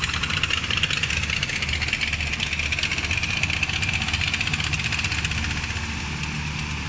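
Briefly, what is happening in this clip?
Motorboat engines running steadily as wooden river boats pass.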